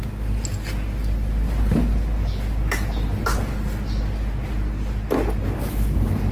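Four sharp knocks over a steady low rumble, as a monkey clambers on a hard plastic toy ride-on car and plastic table.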